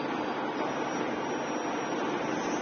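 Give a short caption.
Steady mechanical running noise from a steel-coil servo feed line in a workshop.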